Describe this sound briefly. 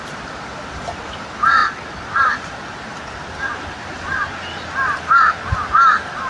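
A bird calling repeatedly outdoors: about a dozen short, cawing calls, the first two spaced apart.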